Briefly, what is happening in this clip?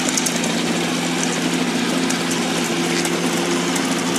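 A Heng Long 1:16 Tiger I RC tank's on-board speaker playing a recorded real Tiger I engine sound as the model drives.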